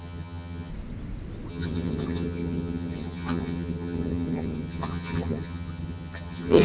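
Small splashes and sloshing water as a hooked trout is played at the surface and a landing net is pushed into the water toward it, over a steady low rumble. Just before the end there is a brief, louder sound with a falling pitch.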